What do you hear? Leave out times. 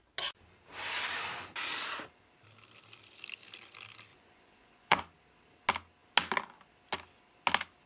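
Hand file rasping on a cast iron part held in a vise.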